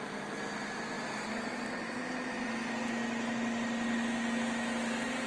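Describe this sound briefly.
Crane engine running steadily while hoisting a sailboat on slings, its pitch stepping up a few times as it is revved to take the load.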